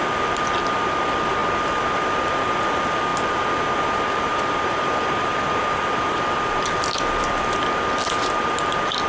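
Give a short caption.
Steady hiss with a thin constant whine, broken by scattered small clicks and mouth noises from a cough drop being sucked and chewed.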